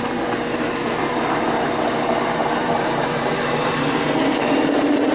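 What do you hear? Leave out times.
Small electric motor and gears of a Hornby Class 29 OO gauge model diesel locomotive whirring steadily as it runs at its slowest possible speed, at about 20% power on a DC controller.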